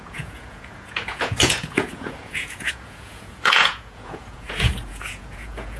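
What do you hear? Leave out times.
Light metallic clicks and clinks from small parts being handled on the throttle spindle of a Dellorto DHLA carburettor, irregular and spaced out.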